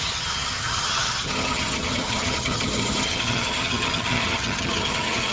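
Metal-cutting band saw running and cutting through aluminium box-section tube, a steady machine-and-cutting noise.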